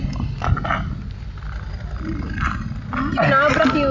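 People talking in the background, with a louder burst of speech near the end.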